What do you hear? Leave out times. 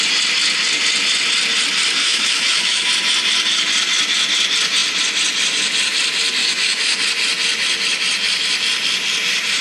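N-scale model train rolling along the track: a dense, rapid clicking rattle of small wheels on rails and track joints.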